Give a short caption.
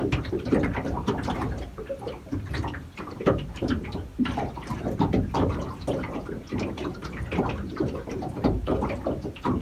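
Water lapping and slapping irregularly against the hull of a small aluminium fishing boat, with occasional hollow knocks.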